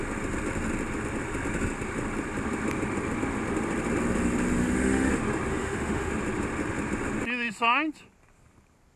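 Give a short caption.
Dirt bike engine running at road speed, with wind rushing over the helmet-camera microphone.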